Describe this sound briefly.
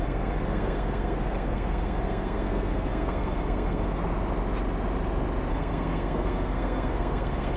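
Steady hum of workshop machinery with a few sharp metallic clicks and taps.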